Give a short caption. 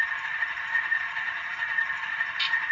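Sound decoders (Soundtraxx Tsunami) in HO scale GE Dash 9 model diesel locomotives play a diesel idle through their tiny onboard speakers. The idle is steady and thin, with almost no bass.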